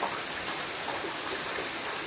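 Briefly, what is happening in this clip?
Steady rain: an even hiss dotted with many single drop ticks.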